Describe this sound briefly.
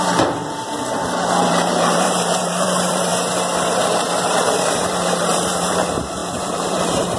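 A steady machine hum over a continuous rush of water pouring from a solar tube well's discharge pipe.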